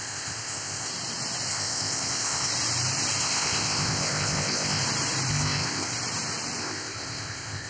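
A vehicle passing by: a noise with a low engine hum swells, peaks between about two and a half and five and a half seconds in, then fades.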